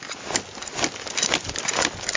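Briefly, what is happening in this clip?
Ontario RAT-7 survival knife chopping at small tree limbs.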